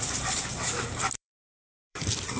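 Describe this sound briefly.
A Bernese mountain dog and a Briard play-fighting.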